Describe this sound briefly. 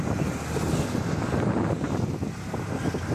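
A motor vehicle driving along with its engine running steadily, wind buffeting the microphone and road traffic noise around it.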